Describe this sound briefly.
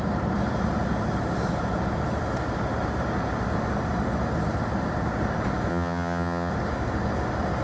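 A pair of Class 387 Electrostar electric multiple units running slowly into the platform, making a steady low running noise of wheels on rail and traction equipment.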